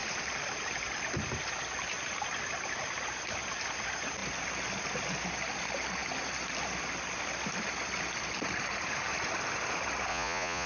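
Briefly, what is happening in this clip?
Steady rushing of flowing water, like a stream, with a few thin, steady high-pitched tones over it.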